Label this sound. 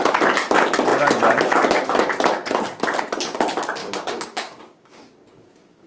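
applause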